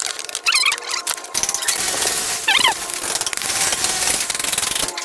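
Steel brick trowel working bricks and mortar: a run of quick, sharp taps and clicks, then a steady scraping rasp through the middle, with a brief high squeak about two and a half seconds in and more taps near the end.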